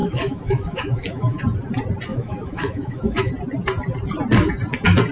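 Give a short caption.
Eating sounds.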